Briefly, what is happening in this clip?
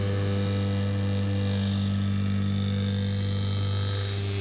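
Crosscut saw's electric motor running with a steady, even hum, the sawtooth cutter spinning over an oak shelf strip.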